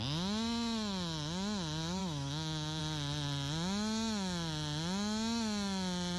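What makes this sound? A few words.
chainsaw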